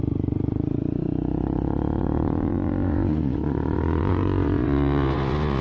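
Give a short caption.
Sym VF 185 single-cylinder four-stroke engine breathing through a Race Guns aftermarket exhaust, ridden up through the gears.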